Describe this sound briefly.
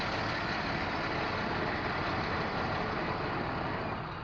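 International DT466 7.6-litre inline-six turbo diesel in a 2006 International 4400 truck, idling steadily.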